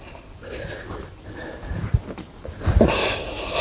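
A man breathing during resistance-band rows, with a loud breathy exhale about three seconds in, just after two brief dull low thumps.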